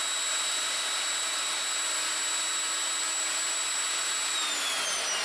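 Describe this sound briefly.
Evolution Rage 5-S table saw's 1800 W motor running with a steady high whine.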